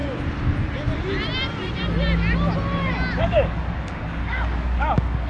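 Young players' high-pitched shouts and calls across a soccer field, clustered about one and a half to three and a half seconds in, over a low steady rumble, with a single sharp thump about five seconds in.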